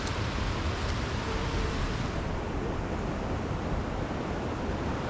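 Steady rush of muddy floodwater flowing over rocks and gravel, with wind buffeting the microphone; the hiss thins out about two seconds in.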